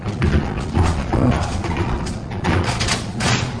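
An oven being opened and a metal baking sheet pulled out on the oven rack: a string of light knocks, clunks and scrapes of metal on metal.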